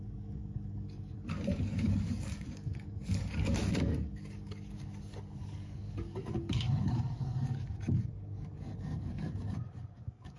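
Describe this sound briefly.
Split firewood logs being set down and shifted into place on the brick hearth of a masonry baking oven: a few knocks and scrapes.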